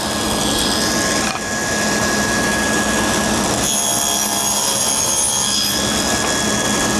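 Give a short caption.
Table saw with a dado blade set starting up and cutting rabbets across the ends of drawer fronts and backs.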